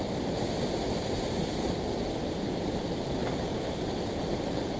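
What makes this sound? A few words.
spillway water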